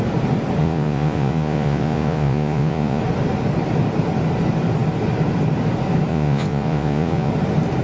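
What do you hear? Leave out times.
Steady cabin roar of a Boeing 777-300ER in cruise, the airflow and engine noise heard in the rear economy cabin.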